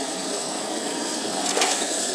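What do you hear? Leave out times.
Propane burner running with a steady rushing hiss, a few faint clicks over it.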